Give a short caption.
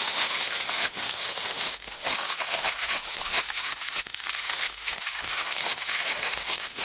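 Handling noise, soft taps and light rustles.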